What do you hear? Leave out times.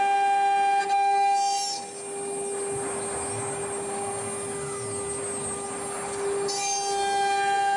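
CNC router spindle running with a steady whine as its bit cuts grooves into a plastic panel.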